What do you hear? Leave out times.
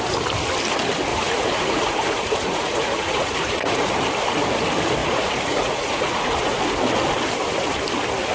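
Small stony creek running steadily, water rushing over rocks.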